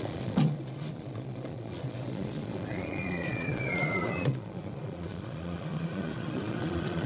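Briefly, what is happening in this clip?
JR West 521 series electric train with Toshiba IGBT-VVVF traction inverters, pulling away from a station.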